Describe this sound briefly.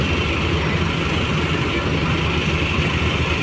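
Diesel engines of parked intercity coaches idling steadily: a low, even hum with a steady hiss above it.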